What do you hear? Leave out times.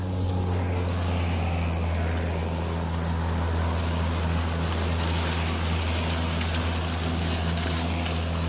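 Makita 18V X2 (36V) brushless lawn mower running as it cuts very tall grass: a steady motor and blade hum over the rush of cut grass.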